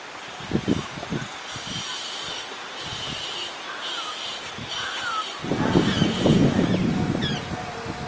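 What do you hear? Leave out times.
Outdoor ambience.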